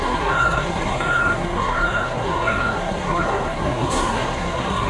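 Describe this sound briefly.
Aerial ladder fire truck backing up.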